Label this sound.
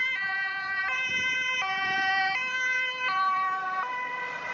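ambulance siren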